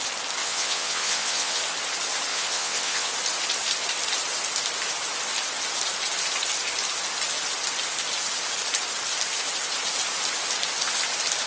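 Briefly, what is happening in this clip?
Steady rain: a dense, even hiss of many small drops that does not change in intensity.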